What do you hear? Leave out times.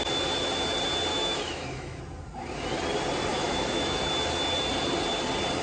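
Wall-mounted electric hand dryer blowing, a steady rush of air with a high motor whine.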